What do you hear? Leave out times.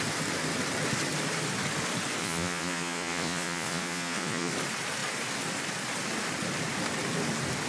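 Steady rain falling, with rolls of thunder rumbling through it.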